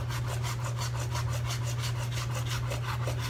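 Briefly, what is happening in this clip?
Knife sawing through raw pork onto a cutting board.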